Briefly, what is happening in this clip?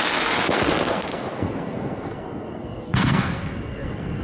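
Aerial fireworks bursting overhead in quick succession, bang after bang.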